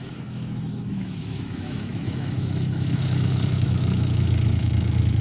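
Radio-controlled clipped-wing Piper Cub's Titan ZG 80B 80 cc two-stroke petrol engine running with its propeller, a steady note that gets louder through the second half as the model rolls down the grass strip for takeoff.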